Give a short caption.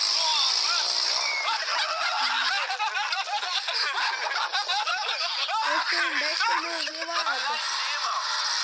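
Indistinct voices calling out over a constant loud rushing noise, in a harsh, low-quality recording.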